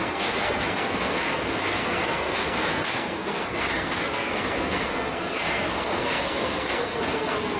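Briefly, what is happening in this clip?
Pullman Standard R46 subway train pulling into the station: wheels clacking over rail joints as the cars roll past.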